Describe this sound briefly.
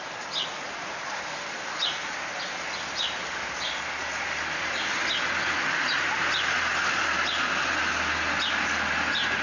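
House sparrows chirping.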